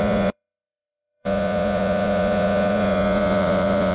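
Starter spinning a VW 2.0-litre turbo four-cylinder (CCTA) engine over during a compression test, a steady hum with many overtones. It cuts out completely for about a second shortly after the start, then resumes and slowly grows louder.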